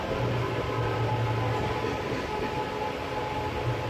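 Steady hiss with a low, even hum underneath: background room noise, with no voice.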